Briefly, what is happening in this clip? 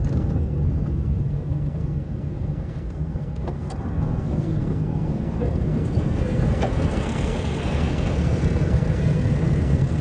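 Steady engine and road rumble heard from inside a moving car.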